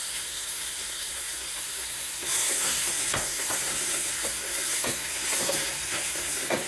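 Chopped tomatoes sizzling in hot ghee in a pan with fried ginger and asafoetida; the sizzling grows louder about two and a half seconds in. A spoon stirring them knocks lightly against the pan several times.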